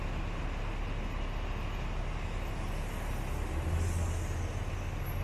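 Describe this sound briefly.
City intersection traffic: a steady rumble of passing cars.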